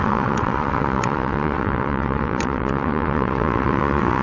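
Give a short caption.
Road traffic: a steady hum of passing vehicles.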